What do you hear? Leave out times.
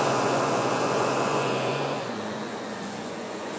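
Shark Navigator upright vacuum cleaner running: a steady motor hum with a high whine.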